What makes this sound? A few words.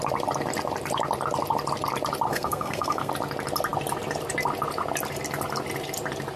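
air bubbles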